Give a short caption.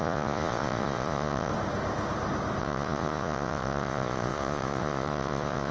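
Diesel trains running in a station: a steady engine drone with many even tones, from a Class 43 HST power car standing at the platform and a Class 165/166 Networker Turbo diesel unit moving along the platform.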